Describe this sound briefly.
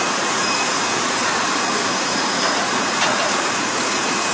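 Chocolate depositor and biscuit conveyor line running.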